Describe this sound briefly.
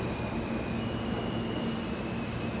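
New York City subway train running, a steady loud rumble with faint steady motor tones over it.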